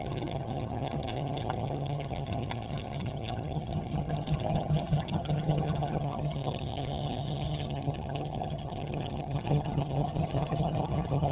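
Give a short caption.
Underwater sound through a camera housing: steady water noise with a constant fast crackle of tiny clicks. A low rumble swells and fades several times.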